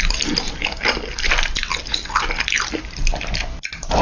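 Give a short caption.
Close-miked slurping and chewing of noodles in black bean sauce: wet sucking, smacking and a dense run of small mouth clicks.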